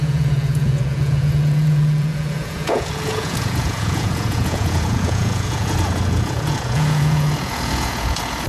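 Tow vehicle's engine running steadily under road noise as it tows a dead dirt bike, its pitch dropping about two and a half seconds in and rising briefly near seven seconds. Two sharp clicks, about three seconds in and near the end.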